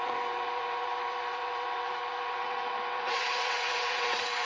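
Cordless drill turning a small bit slowly to drill a pilot hole into a skydiving helmet shell: a steady motor whine that grows louder and harsher about three seconds in.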